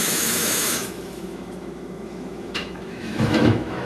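Kitchen faucet running a stream of water into a plastic pitcher, shut off abruptly about a second in. A short click follows in the quiet after it.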